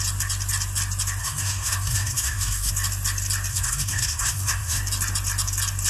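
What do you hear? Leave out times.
Impact sprinklers on a wheel line irrigation system spraying: a steady, dense, fast ticking with a hiss of water, faint, over a steady low hum.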